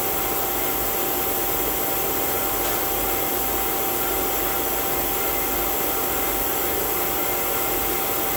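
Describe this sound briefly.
Large DC motor running steadily.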